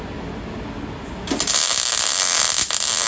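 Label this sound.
welder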